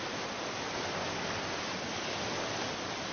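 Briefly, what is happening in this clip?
Surf washing up a sandy beach and swirling around rocks: a steady rushing hiss of breaking and receding waves.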